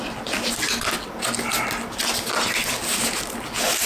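Cardboard box and plastic packaging tray being handled as a mouse box is opened: a few short scrapes and rustles, the loudest about two and a half seconds in.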